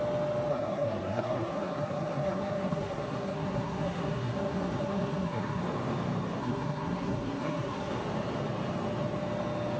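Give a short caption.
Steady machinery noise of a ship's steam engine room.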